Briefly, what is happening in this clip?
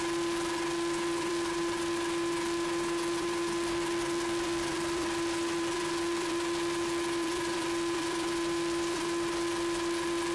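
Align T-REX 700 radio-controlled helicopter in flight.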